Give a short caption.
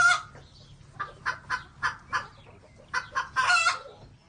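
Domestic chickens clucking in rapid runs that build to loud squawks, over and over.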